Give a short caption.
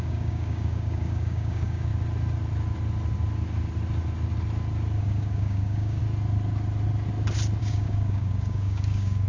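Engine of an off-road side-by-side utility vehicle running steadily under way, a loud low drone heard from on board, its pitch easing and picking up slightly with the throttle.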